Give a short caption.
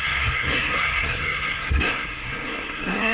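KTM 150 SX two-stroke motocross engine being ridden hard, its pitch climbing and dropping back again and again as it is revved out and shifted.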